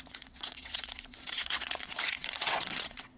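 Plastic wrapper of a baseball card pack being torn open and crinkled by hand, a run of irregular crackles that grows loudest past the middle.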